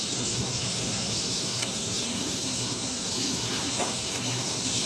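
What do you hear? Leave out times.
Steady high-pitched drone of insects outdoors.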